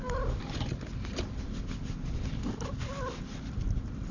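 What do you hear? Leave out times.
Mackerel-tabby-and-white cat giving short, pigeon-like calls as its lower back is patted quickly.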